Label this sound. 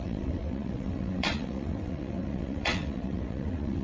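metronome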